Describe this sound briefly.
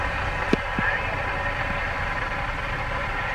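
Steady hiss of static from a CB radio's speaker with the squelch open, a little faint, unintelligible chatter under it, and the low hum of an idling truck beneath.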